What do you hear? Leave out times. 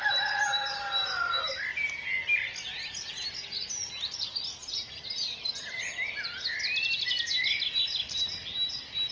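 Dawn chorus of songbirds chirping.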